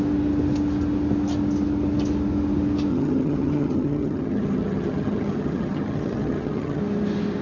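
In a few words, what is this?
machinery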